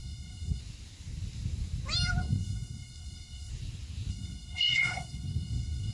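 Young kitten meowing twice, two short high meows about two and a half seconds apart, the second louder.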